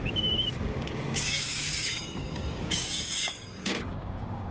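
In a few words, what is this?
circular saw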